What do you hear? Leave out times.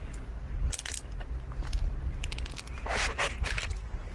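Irregular crunching and scraping sounds.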